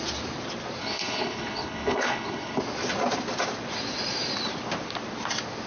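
Small wooden workpieces handled at a workbench: a handful of sharp clicks and knocks, the loudest about two seconds in, with light rubbing between them.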